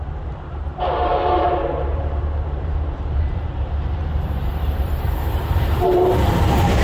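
Horn of an approaching passenger train, one blast about a second in and a shorter one near the end. Under it, the rush of the train running through at speed grows steadily louder and is loudest at the end.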